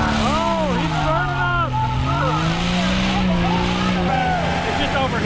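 Jeep Cherokee XJ engine running at high revs under heavy load while pulling through sand. Its pitch sags, climbs back and then fades out about four seconds in. A crowd shouts and cheers over it.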